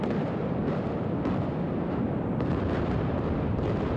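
Explosive demolition charges going off in rapid series as the St. Louis Arena is imploded: a loud, unbroken rumble with sharper cracks standing out about once a second.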